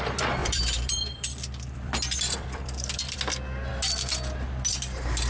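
Aluminum window frames and broken glass clattering as they are handled and tossed from a pickup bed. Scattered clinks and light metallic rattles come in clusters, some ringing briefly, with loose glass shards tinkling.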